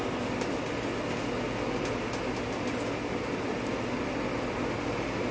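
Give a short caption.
Steady rushing hum of gas stove burners with eggplants roasting directly over the open flames, with a few faint crackles from the charring skins.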